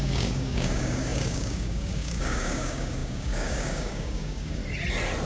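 A Cadillac DTS sedan driving slowly past, with a steady deep rumble.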